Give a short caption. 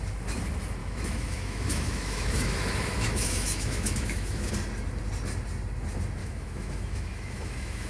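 Freight train cars (tank cars and covered hoppers) rolling past close by: a steady rumble of steel wheels on rail.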